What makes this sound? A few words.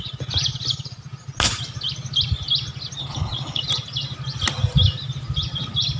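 air rifle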